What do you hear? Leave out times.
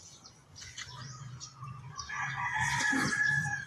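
A rooster crowing faintly several times.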